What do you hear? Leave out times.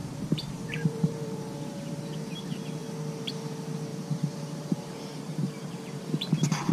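Small birds chirping in short, scattered calls over a faint steady hum.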